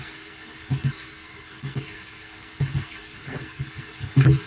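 Computer mouse clicking: four quick double clicks, press and release, about once a second, then a louder dull knock near the end.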